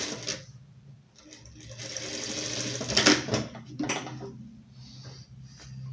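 Industrial straight-stitch sewing machine stitching a fabric strip in two short runs: the first stops about half a second in, and the second runs from about one and a half seconds in to nearly four, ending in sharp clicks. A steady low hum continues between the runs, and near the end there are a few light snips as scissors cut the strip.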